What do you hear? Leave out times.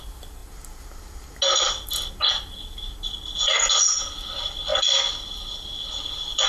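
Ghost box (spirit box) scanning through radio stations.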